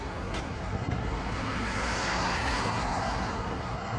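A car passing on the street, its tyre and engine noise swelling to a peak about halfway through and then fading, over a steady background of town traffic. A short knock comes about a second in.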